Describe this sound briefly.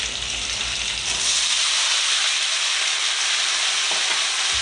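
Chicken pieces frying in oil in a cast-iron skillet, a steady sizzle.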